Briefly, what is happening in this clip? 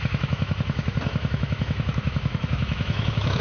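Diesel farm tractor engine running steadily under load, with a fast, even chugging.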